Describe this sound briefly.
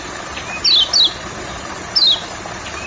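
Kecial kuning (a white-eye) singing in full voice.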